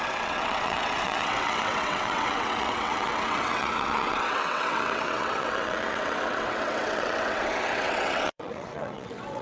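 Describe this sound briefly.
Crowd chatter mixed with a vehicle engine running, in a steady, dense wash of sound.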